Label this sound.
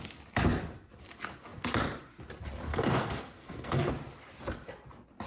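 cardboard box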